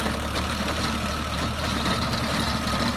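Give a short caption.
Tractor engine running steadily, with a constant low hum.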